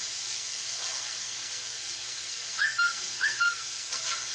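Two quick pairs of short whistled notes about three seconds in, each pair a rising chirp followed by a briefly held note, then one faint note. Under them runs a steady hiss.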